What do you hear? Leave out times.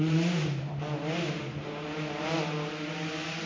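Suzuki Swift rally car's engine revving hard on a hill stage, its pitch climbing and dropping again and again through gear changes and corners, loudest as the car passes close.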